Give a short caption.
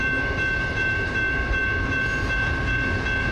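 Railroad crossing warning bells ringing steadily and without a break while a Union Pacific intermodal freight train of trailers and double-stack containers rolls past with a low rumble of wheels on the rails.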